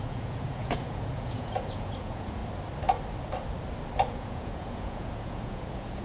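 A handful of small sharp clicks and taps, about five within the first half, as the stiff choke linkage on a Briggs & Stratton Vanguard generator engine is worked by hand; a faint steady high buzz runs in the background.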